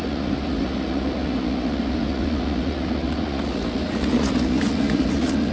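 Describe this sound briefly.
Steady running rumble heard inside a moving commuter train coach as it travels along the track.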